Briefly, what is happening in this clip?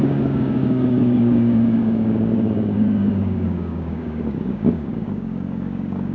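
Yamaha YZF-R1's inline-four engine heard onboard, running at low revs.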